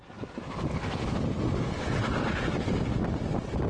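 Rolling rumble and clatter of a moving passenger train heard from a car partway back, with wind buffeting the microphone held out the side; it fades in over the first second.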